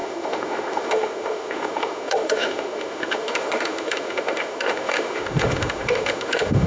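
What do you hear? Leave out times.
Small, irregular metallic clicks and ticks of a screwdriver working the two points-plate screws on a Harley-Davidson Shovelhead ignition.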